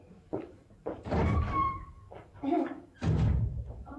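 A door being opened and shut: a few light knocks and clicks, then a heavy thump about three seconds in as it closes.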